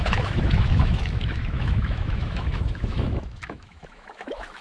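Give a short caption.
Water sloshing and splashing against a kayak-mounted camera sitting at the waterline.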